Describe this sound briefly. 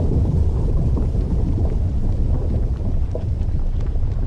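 Erupting volcanic vent.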